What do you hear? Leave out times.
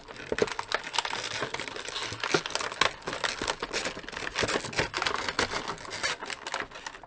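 Clear plastic packaging film crinkling and crackling as hands pull it off a plastic toy piece, a dense, irregular stream of sharp little crackles.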